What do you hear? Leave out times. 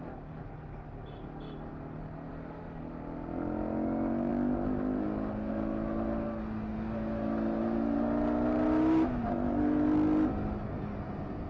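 Sport motorcycle engine pulling through traffic, its pitch climbing in long rises as it accelerates and dropping back as the throttle eases.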